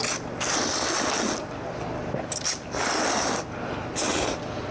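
A person slurping long noodles in a run of noisy slurps, the longest about a second, with a few quick sucking clicks in the middle.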